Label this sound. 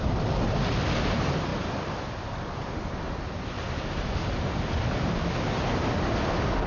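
ocean waves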